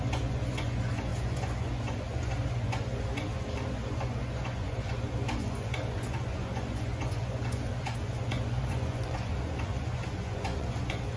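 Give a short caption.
Sheet of origami paper being folded and pressed flat by hand, giving soft rustles and many small clicks, over a steady low hum.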